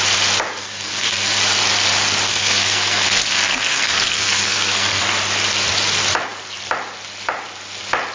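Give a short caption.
Potato pieces and vegetables sizzling in oil in a frying pan.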